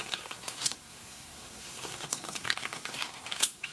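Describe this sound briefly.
Pages of a thick softcover textbook being flipped and riffled with the thumb: quick papery flutters and ticks in several spurts.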